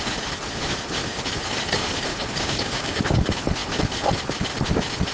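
Scattered light taps and knocks over a steady room hiss, a stylus writing and tapping on an interactive whiteboard screen, most of the taps a little past the middle.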